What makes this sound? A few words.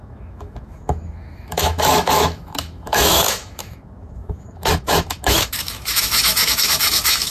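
power drill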